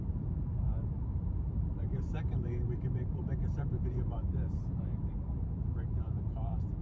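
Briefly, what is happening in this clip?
Steady low road and engine rumble inside a moving car's cabin. Voices come and go over it.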